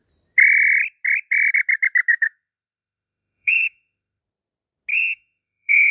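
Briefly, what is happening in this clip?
Inhambu pé-roxo tinamou call being blown on a throat-style hunting call (pio garganta): short runs of rapid whistled notes that fall slightly in pitch. There are seven runs and a couple of single notes.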